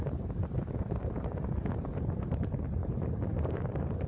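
Wind buffeting the microphone of a phone carried on a road bicycle at speed: a loud, steady low rush.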